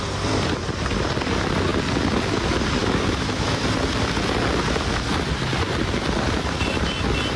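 Royal Enfield Interceptor 650's 650 cc twin-cylinder engine, fitted with an aftermarket exhaust, running steadily while the bike is ridden, heavily mixed with wind rushing over the microphone. A short run of high beeps comes near the end.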